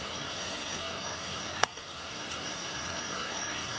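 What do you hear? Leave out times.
Scattered sharp clicks and knocks of plastic screwdriver-bit cases being handled and set down, over a steady background hiss.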